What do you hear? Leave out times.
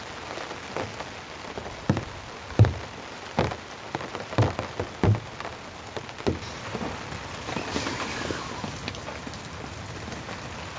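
Steady rain.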